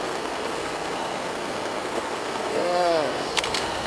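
Steady outdoor hiss, with one drawn-out exclaimed vocal sound rising and falling in pitch about three seconds in, followed by a couple of faint clicks.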